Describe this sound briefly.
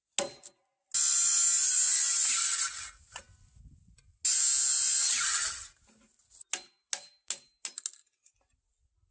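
Hand chisel being struck and driven into a softwood timber joint: a string of sharp, irregular knocks, some with a brief metallic ring.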